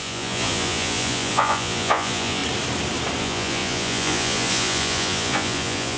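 A white wine, lemon and garlic-butter pan sauce sizzling steadily in a hot sauté pan as it is stirred, with two short clinks about one and a half seconds in.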